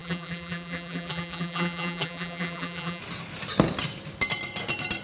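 Wire whisk ticking and scraping against the sides of a stainless steel saucepan as vinaigrette is poured in and whisked into reduced stock to emulsify it. There is one sharper knock of the whisk against the pan about four seconds in.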